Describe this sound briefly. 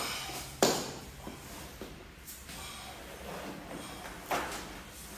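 Heavy dumbbells and a body settling onto a padded weight bench.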